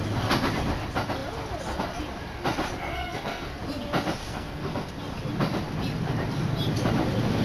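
Train running on the rails, heard from inside the carriage: a steady low rumble with irregular sharp clicks of the wheels over rail joints.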